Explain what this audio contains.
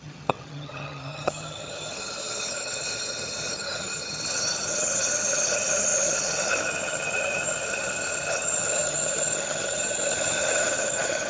Sound effects > Human sounds and actions
Sucking air with ingressive whistle
Slowly sucking air through the mouth and producing a short ingressive whistle.
air, human, whistle